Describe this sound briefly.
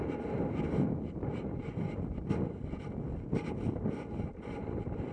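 Wind rushing and rumbling over a helmet-mounted camera's microphone while a horse gallops across grass, with the thud of hoofbeats and the jolting of the ride.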